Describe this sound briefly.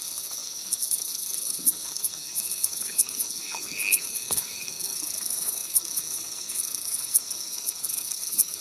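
Night insect chorus in the rainforest.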